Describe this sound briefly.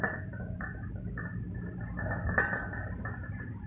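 Panasonic electric rice cooker cooking at the boil: irregular ticking and bubbling under the closed lid over a steady low hum.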